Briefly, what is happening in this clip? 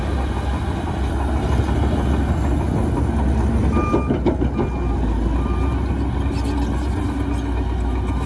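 Shantui DH17C2 LGP crawler bulldozer's diesel engine running under load, with its steel tracks clattering as it pushes earth and moves across the site.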